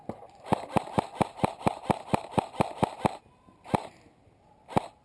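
Airsoft rifle firing a fast string of about a dozen single shots, about five a second, then two more single shots a second apart.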